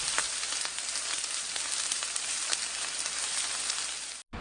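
Food sizzling in a pan over a high flame: a steady hiss full of small crackles and pops, which cuts off suddenly near the end.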